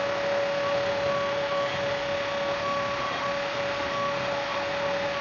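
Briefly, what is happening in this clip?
CNC PCB milling machine running: a loud high-speed spindle whine with steady pitched tones.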